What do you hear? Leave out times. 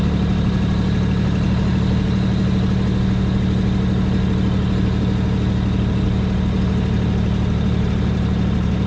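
Brockway semi truck's engine running steadily while the truck is driven, heard from inside the cab as an even, unchanging drone.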